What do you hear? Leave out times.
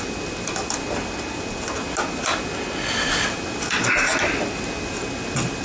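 Small sharp clicks and brief light scraping as a 4 GB SO-DIMM memory stick is slid into the memory slot of a June 2010 Mac Mini and pressed down.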